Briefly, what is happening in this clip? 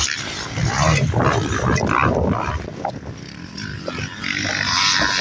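Motocross dirt bike engines revving hard at racing speed, swelling and fading as the bikes pass.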